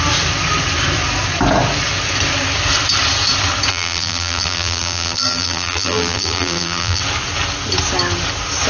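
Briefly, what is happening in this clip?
Beef and prawns sizzling in a stainless steel pot.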